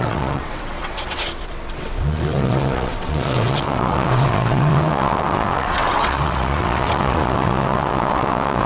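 Car engine pulling up through the revs, rising in pitch twice and loudest about four and a half seconds in, then cruising. Wind rushes past the open cabin of a convertible with its top down.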